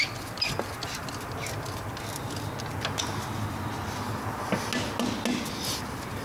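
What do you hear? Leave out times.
Scattered clicks, taps and light knocks of hand work on an engine's intake: the intake tube being pushed onto the throttle body and its hose clamp tightened with a screwdriver.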